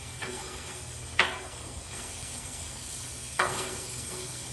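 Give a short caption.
Thin-sliced ribeye and onions sizzling on a flat-top gas griddle. A metal spatula and scraper clack and scrape on the hot plate as they chop and turn the meat: a few sharp strikes early on.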